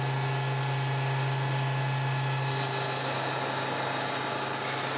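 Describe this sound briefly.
Unisign Uniport machining centre running, with a loud steady low hum and a hiss of coolant spray at the cutting head.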